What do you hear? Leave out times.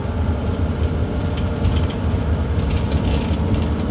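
Leyland Atlantean bus with Alexander body heard from inside the saloon.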